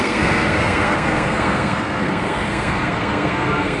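Steady low rumble of outdoor background noise by a road, heaviest in the bass, with no distinct events.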